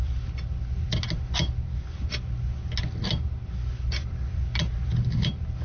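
A 9/16 metal wrench clicking and ticking on the adjusting bolt of a brass water pressure reducing valve as the bolt is turned clockwise a little at a time, compressing the valve spring to raise the water pressure. There are about ten sharp, irregular clicks over a steady low rumble.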